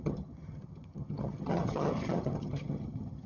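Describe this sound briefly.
SawStop Jobsite Pro table saw on its metal wheeled stand being slid out of a pickup bed and set down on its wheels: a series of heavy clunks with scraping and rattling between them.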